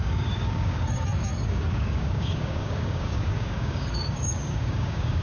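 Steady street traffic rumble, with a few faint, short, high-pitched squeaks over it.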